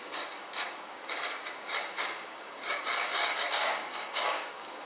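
Bench chisel paring along the edge of a small wooden piece held in the hand: a series of short scraping strokes, busiest and loudest about three to four and a half seconds in.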